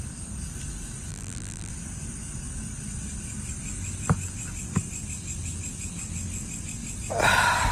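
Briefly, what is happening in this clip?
Night insects, crickets, trilling in a steady high pulsing chorus over a low rumble.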